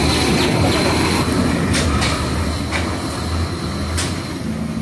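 Loaded timber truck's engine running as it drives off, the body rattling with a few sharp metallic clanks, about two and four seconds in; the sound slowly fades as it moves away.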